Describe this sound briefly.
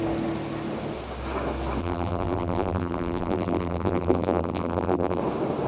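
Steady rain falling.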